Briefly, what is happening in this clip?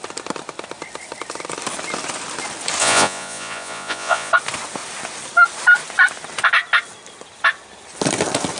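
Wild turkey gobblers calling: a quiet start.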